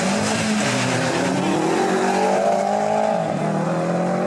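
Two cars, one of them an Audi S3 8L, launching hard from a standing start. Tyre noise comes at the launch, then the engines rev up through the gears, climbing in pitch and dropping back at each shift.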